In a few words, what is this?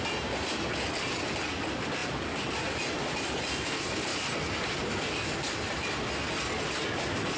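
train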